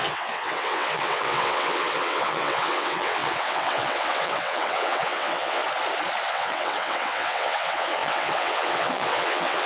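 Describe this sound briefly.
Shallow mountain stream rushing steadily over a gravel bed, with a few short, sharp knocks of a shovel against stones in the water.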